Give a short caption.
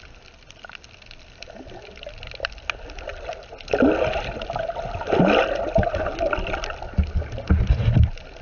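Water heard underwater, muffled and gurgling.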